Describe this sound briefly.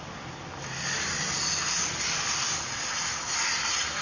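A cardboard toilet-paper-roll ring pushing a plastic bottle cap across a sheet of paper: a dry rubbing scrape in long strokes.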